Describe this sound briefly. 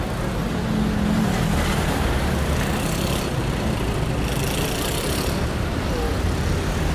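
City traffic ambience with a steady low rumble.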